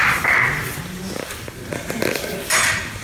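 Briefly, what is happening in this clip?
Audience applause tailing off.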